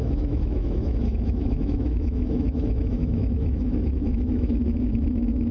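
Loud, steady, deep rumbling drone with a low hum running through it: an unexplained noise that the people recording cannot place and fear is coming closer.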